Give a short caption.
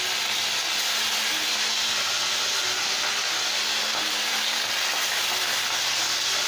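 Whole khoira fish shallow-frying in hot mustard oil, sizzling steadily as they fry.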